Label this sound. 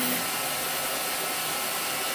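3D printer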